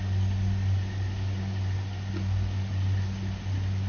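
A motor running with a steady low hum, unchanging throughout.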